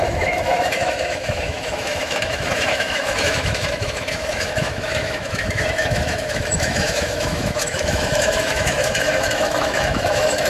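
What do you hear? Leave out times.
Horse-drawn disc harrow, trailing a spike-tooth drag harrow on chains, rattling and scraping steadily as its steel discs and teeth are dragged over gravel.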